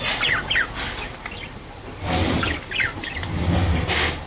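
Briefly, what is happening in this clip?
Budgerigars chattering in quick short chirps.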